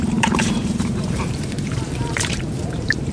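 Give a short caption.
Shallow water splashing and sloshing now and then, with scattered sharp clicks and knocks over a steady low background.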